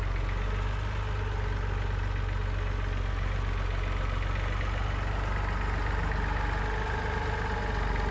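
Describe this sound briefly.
A motor idles steadily.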